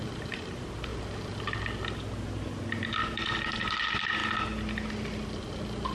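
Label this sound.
liquid pouring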